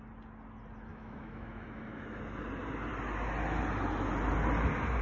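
A car crossing the bridge overhead: its tyre and engine noise and a deep rumble build up over a few seconds, loudest near the end.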